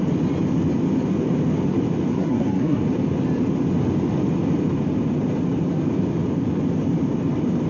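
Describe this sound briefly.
Steady cabin noise of an Airbus A320-family jet airliner in flight: a constant low rumble of the jet engines and rushing air, heard from inside the passenger cabin.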